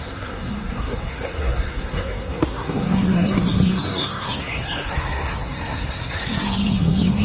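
A sleeping male lion snoring: low, drawn-out snores every three to four seconds, the strongest about two and a half and six and a half seconds in. Small birds chirp and trill over it.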